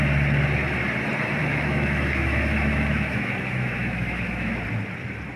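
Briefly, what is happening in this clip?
Small four-wheel farm tractor's diesel engine running under load while pulling a rotary tiller through a wet, muddy field.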